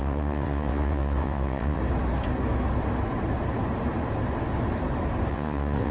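Mahindra Thar driving on a rough mountain road: a steady low engine and road noise with no sudden events.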